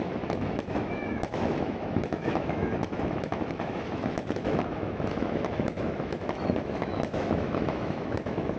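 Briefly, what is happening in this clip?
Many fireworks and firecrackers going off at once: a dense, continuous crackle of bangs and pops.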